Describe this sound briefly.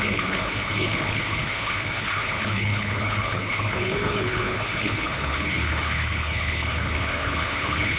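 Three-wheeled ATV engines running on the move, their pitch rising and falling as the throttle is worked, over a steady low rumble.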